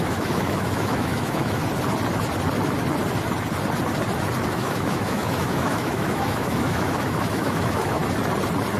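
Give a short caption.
Steady rushing noise of floodwater and heavy rain, with a LiuGong wheel loader's diesel engine running as it drives through the flood.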